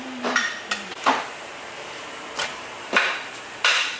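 Butcher's cleaver chopping pork on a stainless steel table: about six sharp, irregularly spaced strikes, the loudest near the end.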